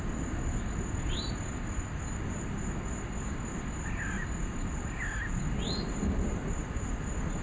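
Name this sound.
thunder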